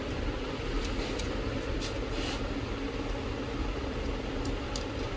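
Steady background hum and rumble, with a few faint clicks as wire connectors are unplugged inside an opened Canon LBP 2900B laser printer.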